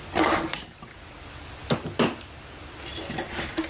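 Sharp knocks, clicks and light rattling of a Vestax PDX-2000 turntable motor being handled and worked loose from its chassis, the loudest knock about half a second in and two more around two seconds.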